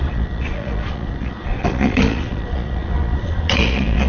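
Plastic pivot cover being pressed onto the base of a rear wiper arm by hand, with a few faint clicks over a low steady hum.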